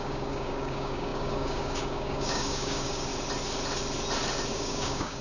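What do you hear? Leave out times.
Renault R312 city bus heard from inside the cabin: the diesel engine runs with a steady note under interior rattles.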